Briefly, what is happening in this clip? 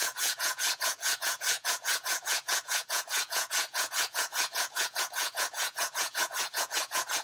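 Hand-drill friction fire: a goldenrod spindle spun back and forth between the palms, its tip grinding and squealing in the socket of a western red cedar hearth board as it works toward an ember.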